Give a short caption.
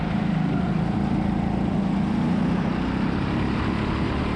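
Go-kart engine heard from the driver's seat, revving up along the straights and easing off into corners, its pitch rising and falling over and over.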